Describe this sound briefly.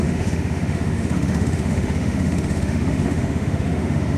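Miniature ride-on railway train running along its track: a steady rumble from the yellow locomotive and wagons, with occasional sharp clicks and knocks, more of them in the later part.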